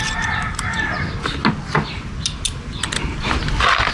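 Sharp metal clicks and taps of a wrench on a stuck-tight fitting of a John Deere 5045D tractor's diesel injection pump, about five spread through the middle. A harsh, drawn-out call is heard near the start and again near the end.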